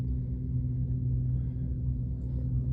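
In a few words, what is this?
room hum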